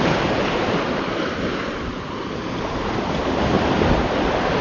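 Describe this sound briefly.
Surf washing onto a sandy beach, a steady swelling rush, with wind buffeting the microphone.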